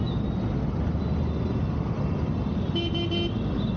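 Steady noise of dense road traffic from a moving motorcycle. A vehicle horn gives a short honk, broken once, about three seconds in.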